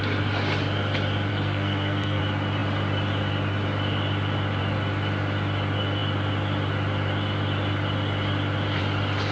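Steady low electrical hum with a soft hiss from running aquarium equipment, with a couple of faint clicks near the start and near the end.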